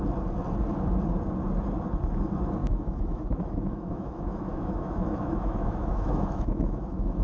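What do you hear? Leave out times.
Steady wind rush and road noise on a bicycle-mounted action camera moving at about 24 mph.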